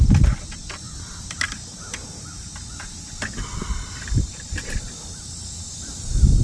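Steady high insect drone with a few faint chirps and clicks, broken by loud low rumbling noise at the start and again from about five and a half seconds in.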